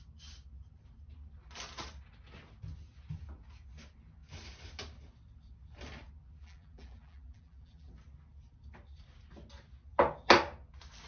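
Scattered rustling and handling noises in a small room, then two sharp knocks close together about ten seconds in, the loudest sounds here.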